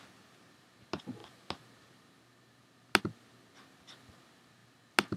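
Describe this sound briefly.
Sharp clicks at a computer, singly and in quick runs of two or three.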